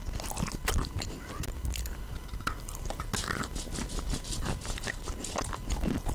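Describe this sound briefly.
Close-miked biting and chewing of a hard, clay-crusted chunk of chalk and clay: a steady run of sharp crunches and gritty scraping in the mouth.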